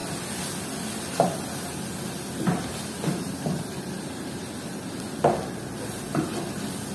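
Mushrooms and chicken sizzling steadily in a frying pan while being stir-fried, with a spatula knocking against the pan several times.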